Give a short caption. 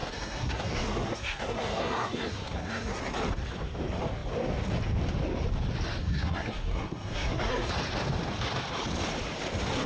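Fire hose nozzle discharging a stream of water onto burning wreckage: a loud, steady rushing hiss that wavers in loudness as the stream moves.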